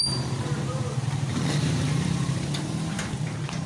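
Motorcycle engine running as a motorbike rides past, a steady low hum, with a short high-pitched beep right at the start.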